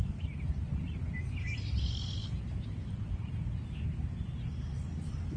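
Small birds chirping in short calls, with one brighter phrase about one and a half seconds in, over a steady low rumble on the microphone.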